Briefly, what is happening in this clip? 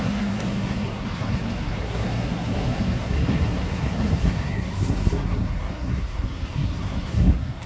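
Scania G410 tractor unit's diesel engine pulling away and driving off.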